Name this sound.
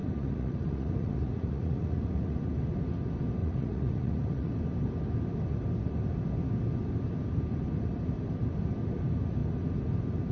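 airplane cabin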